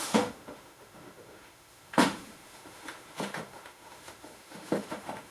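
Handling noises as a plastic lunchbox is fetched and packed into a school backpack: a few separate rustles and knocks, the sharpest knock about one and a half seconds in.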